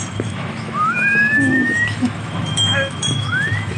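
A flock of sheep and goats on the move along a gravel road. A herder whistles a long rising whistle about a second in and a shorter rising one near the end.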